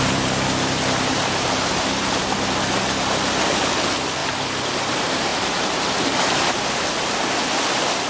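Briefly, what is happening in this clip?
Mountain creek rushing over boulders: a steady, full sound of whitewater.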